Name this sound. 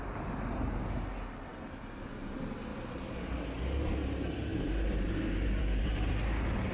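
car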